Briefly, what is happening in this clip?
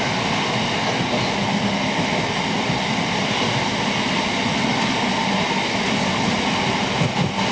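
MEMU electric train running at speed, heard from its open doorway: a steady, loud rush and rumble of wheels on rail.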